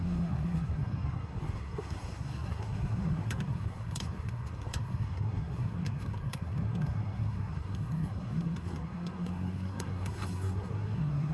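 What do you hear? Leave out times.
Scattered small clicks and scrapes as a hand works a crankshaft position sensor back into place deep in a car's engine bay by feel, over a steady low hum.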